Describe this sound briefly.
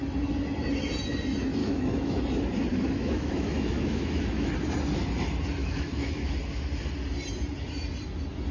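Freight cars of a long mixed manifest train rolling past close by: a loud, steady rumble of steel wheels on the rails that holds for the whole stretch.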